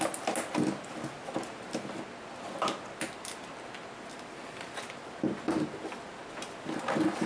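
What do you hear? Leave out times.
Irregular clicks, taps and light knocks of hands handling a laptop's display assembly, as the LCD panel and its metal brackets and cables are worked loose and lifted from the plastic lid.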